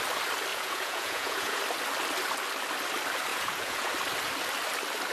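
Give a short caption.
Steady, unbroken rushing noise of outdoor nature, even and without a beat, with little bass and a few faint low rumbles.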